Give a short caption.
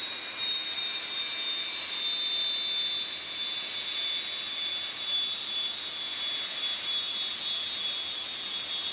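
Hawker Hunter jet fighter's single turbojet whining at taxi power, a shrill high tone that sinks slightly in pitch.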